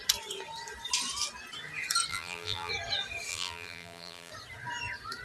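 Birds chirping and twittering in many short, quick calls, with a few brief rustling bursts, the loudest near the end.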